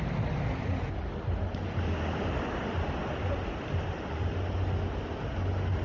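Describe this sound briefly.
Surf washing on a sandy beach, with wind buffeting the microphone and adding a steady low rumble.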